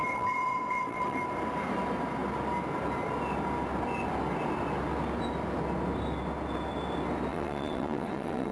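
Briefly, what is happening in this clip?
An EMD F59-series diesel passenger locomotive runs past at close range, its engine rumble under heavy wheel-and-rail noise.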